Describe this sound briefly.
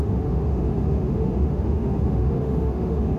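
Steady, low-pitched cabin noise inside a Bombardier CRJ-900 airliner in flight: the even drone of its two rear-mounted turbofan engines and the air rushing past the fuselage.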